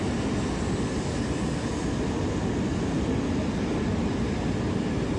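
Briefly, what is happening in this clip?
E2 series shinkansen running in alongside the platform, a steady loud rush of wheels and air as the train pulls into the station.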